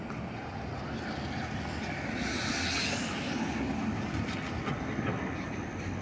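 Steady rumble of city street traffic on a busy avenue, with a hiss swelling up briefly about two and a half seconds in.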